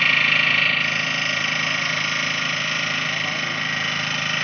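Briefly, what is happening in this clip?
An engine running steadily at a constant speed, with a steady high-pitched whine over it.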